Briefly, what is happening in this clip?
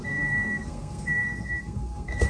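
Door-closing warning on an MCC Lastochka electric train.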